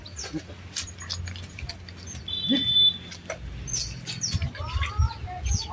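Birds chirping faintly, with scattered short calls and a brief high whistled note about two and a half seconds in, along with a few light clicks and knocks.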